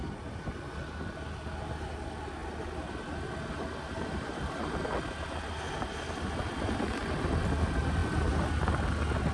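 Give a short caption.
Small motorbike engine running while riding along a road, the pitch of its whine drifting up and down with the throttle.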